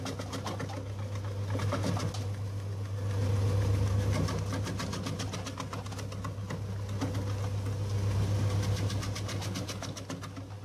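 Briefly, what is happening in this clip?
EC312 electric vegetable chopper running with a strong, steady low hum while slicing lemongrass and galangal.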